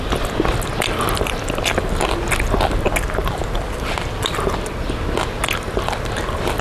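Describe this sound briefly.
Close-miked eating with the hand: chewing and lip-smacking in many sharp, irregular wet clicks, with fingers squishing and mashing watery rice.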